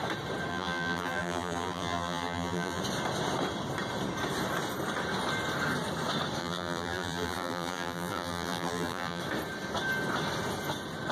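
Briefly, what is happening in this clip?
Freight cars (tank cars and covered hoppers) rolling past close by: a steady rumble of steel wheels on rail, with frequent clicks and knocks.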